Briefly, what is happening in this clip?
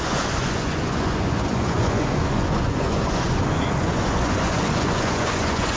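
Ocean swell surging and washing over a rock ledge, a steady rush of whitewater, with wind on the microphone.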